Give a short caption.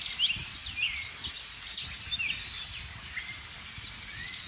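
Many birds chirping and singing in a dense chorus of short, quick calls over a steady high-pitched insect drone, with a low uneven rumble underneath.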